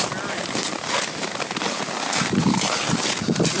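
Gusting wind on the microphone mixed with footsteps crunching in deep snow, with faint voices in the background.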